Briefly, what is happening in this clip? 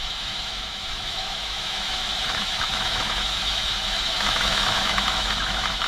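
A motorcycle riding on a rain-wet road, heard through a handlebar camera: steady wind and road noise with tyre hiss and the engine underneath.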